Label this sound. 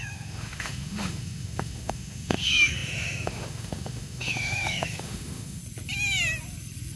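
cat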